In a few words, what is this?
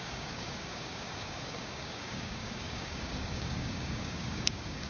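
rain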